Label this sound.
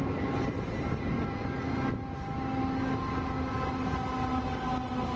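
freight train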